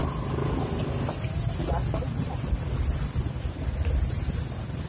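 Insects chirping in a fast, evenly pulsing high-pitched trill over a low steady rumble, with a short burst of noise right at the start.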